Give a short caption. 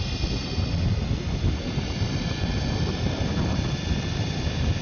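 GAUI Hurricane 550 radio-controlled helicopter flying, its rotor and drivetrain giving a steady whine of several high tones over a low rumble.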